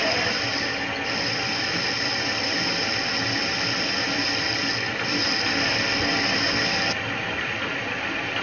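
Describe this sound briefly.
Victor metal lathe boring out a counterbore in a metal machine foot: the spindle motor's whine rises as it comes up to speed.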